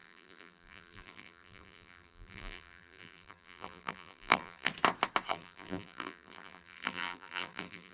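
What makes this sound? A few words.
drill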